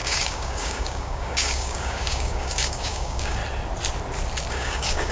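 Footsteps crunching on a sandy trail strewn with dry fallen leaves, at a steady walking pace, over a low steady rumble.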